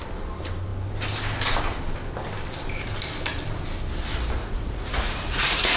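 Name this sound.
containers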